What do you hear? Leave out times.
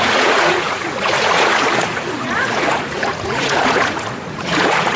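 Busy beach ambience: surf washing onto the shore in uneven surges, under the overlapping chatter of a crowd of bathers.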